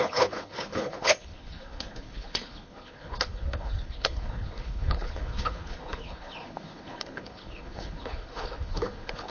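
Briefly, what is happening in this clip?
Hacksaw cutting through a large PVC pipe in rapid, even strokes.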